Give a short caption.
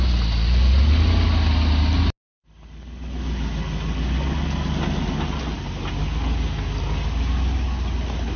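Land Rover Discovery 1 V8 engine labouring under load as it crawls over rocks.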